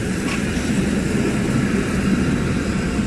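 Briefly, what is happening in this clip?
Tram running past on street track.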